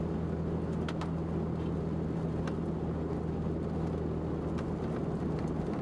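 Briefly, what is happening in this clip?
A vehicle's engine drones steadily over the noise of tyres on a gravel road.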